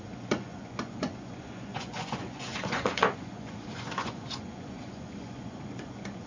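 Hands handling an HP-55 calculator's plastic case on a bench: a few light clicks, then a short stretch of scraping and rubbing, then a couple more clicks, over a steady low background hum.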